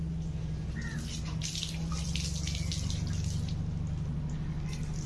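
Water from a garden hose running into and through a bamboo tube as it is washed out, splashing and spattering onto wet concrete.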